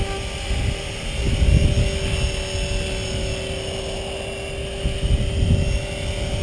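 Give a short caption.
Blade 450 electric RC helicopter's motor and rotor running at a steady, high whine.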